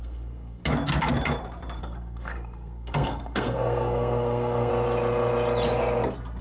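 Espresso portafilter clattering against the machine's group head, with a sharp click a little later. Then the Lelit espresso machine's pump hums steadily for close to three seconds and cuts off.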